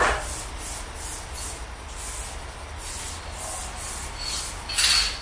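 Aerosol spray paint can hissing in short bursts as paint goes onto a concrete wall, with stronger bursts right at the start, just under half a second in and about five seconds in.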